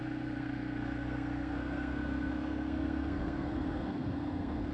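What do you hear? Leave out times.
Yamaha XT250 single-cylinder four-stroke motorcycle engine running under way, its note rising and falling several times with throttle and gear changes.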